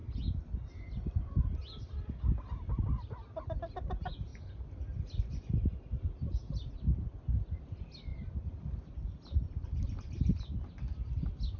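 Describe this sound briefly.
Backyard hens clucking and calling in short, scattered high notes, with a low, irregular rumble underneath throughout.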